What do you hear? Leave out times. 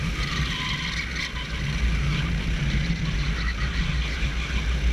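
Racing kart's engine running at speed, heard from onboard the kart, with a steady low rumble throughout.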